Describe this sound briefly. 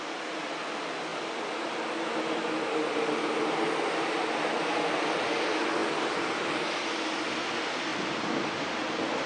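CPTM series 2100 electric multiple unit pulling out and passing close by.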